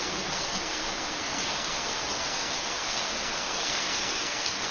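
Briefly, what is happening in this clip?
Steady rain falling: an even hiss with many small scattered drop ticks.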